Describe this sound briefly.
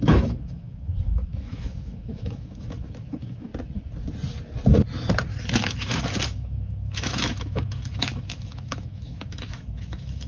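Handling noises.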